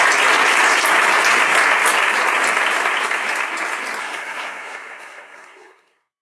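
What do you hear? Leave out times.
Audience applauding.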